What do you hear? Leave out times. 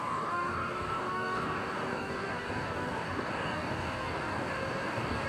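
Sur-Ron X electric dirt bike's motor and chain drive whining while riding.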